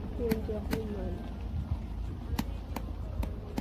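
Hammer strikes on a tent peg being driven into the ground: sharp knocks, a few in the first second and then a steady run about every half second in the second half.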